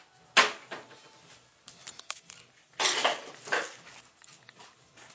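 Coloured pencils being handled on a table: a sharp knock under half a second in, a few small clicks, then a longer rattling clatter a little past halfway.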